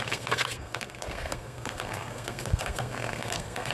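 Pages of a patterned paper pad being flipped by hand: dry paper crackling and rustling in many quick, irregular little clicks as each sheet turns.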